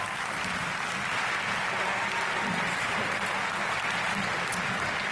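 Large arena crowd applauding steadily: a dense wash of many hands clapping.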